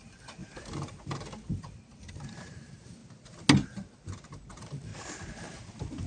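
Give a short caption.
Handling and rustling noises inside a car.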